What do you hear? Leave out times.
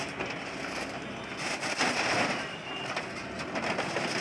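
Wheel loader's bucket crushing a roadside stall of wood and corrugated sheet metal: a run of cracks, splintering and clattering.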